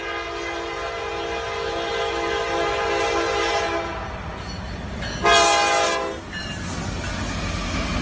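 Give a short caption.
Diesel locomotive air horn sounding two long blasts and a short one, the pattern that opens the long-long-short-long grade-crossing signal, growing louder as the train approaches. The rumble of the train builds under the horn and carries on loud as it passes.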